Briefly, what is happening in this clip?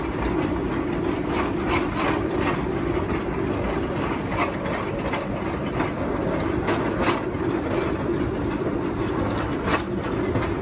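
Steady running noise of a train pulled by a Shay geared steam locomotive, with scattered sharp clicks from the wheels and track.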